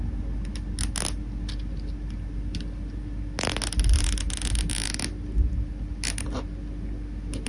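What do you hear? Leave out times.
Small nylon cable tie being pulled tight around a bundle of thin wires.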